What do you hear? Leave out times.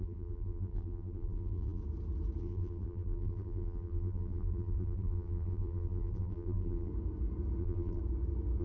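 Boeing 737 MAX 8's CFM LEAP-1B jet engines heard from on board: a steady low rumble.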